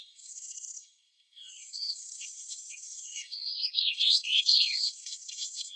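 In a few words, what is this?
birds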